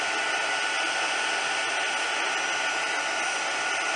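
Handheld craft heat gun running steadily, a constant blowing rush of hot air with a faint steady whine in it, held over gold embossing powder to melt it for heat embossing.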